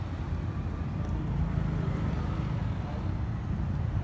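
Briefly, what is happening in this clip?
Street ambience dominated by steady road traffic noise, a low rumble of passing cars and motorbikes, with indistinct voices in the background.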